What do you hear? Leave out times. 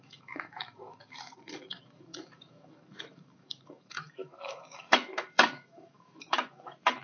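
Close-up chewing and crunching of crisp panipuri shells, with irregular crunches and clicks.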